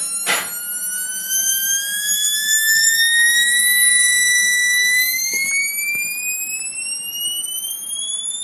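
Piezo driver sounding a tone with several overtones as the signal generator's frequency is swept upward by hand: the pitch climbs, holds steady about halfway through, then climbs again. A sharp click about half a second in.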